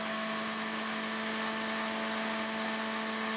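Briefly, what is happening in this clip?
Small electric spice blender grinding shallots, garlic, tomato and chillies into a spice paste. It runs in a few short spurts early on, its whine rising as it spins up and falling as it stops.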